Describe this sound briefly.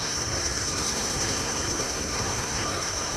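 Tropical forest ambience: a steady high-pitched insect trill over an even background hiss, with a few short bird calls.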